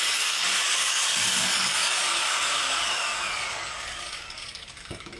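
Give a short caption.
Angle grinder cutting through stainless-steel braided PTFE fuel hose held in a vise.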